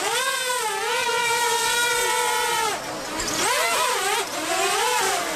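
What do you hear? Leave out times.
Propellers of a small quadcopter drone in a spherical protective cage, a buzzing whine that keeps rising and falling in pitch as the drone changes speed in flight.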